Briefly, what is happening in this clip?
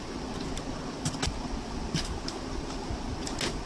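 Handling of a torn-open phone battery's foil pouch: scattered sharp crinkles and clicks over a steady background hiss.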